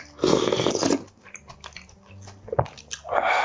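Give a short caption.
Slurping spicy fish roe soup broth off a wooden spoon.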